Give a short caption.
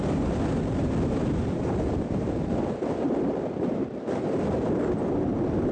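Strong wind buffeting the microphone.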